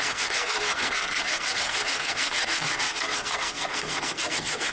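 Sandpaper rubbed by hand, without a block, over cured fiberglass sealing a welded seam on a steel car door. It makes a steady, scratchy sound of quick, even back-and-forth strokes, several a second.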